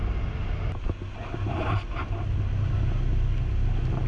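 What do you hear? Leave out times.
Speedboat with an outboard motor running at speed: a steady low engine drone under the rush of the hull and wake over the water.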